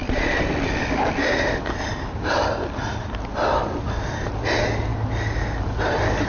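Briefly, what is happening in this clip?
A mountain biker breathing hard from the effort of pedalling uphill.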